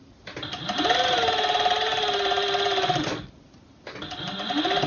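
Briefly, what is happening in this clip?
A Juki MO-6700-series overlocker (serger) stitching a knit leg band. It runs in two spells.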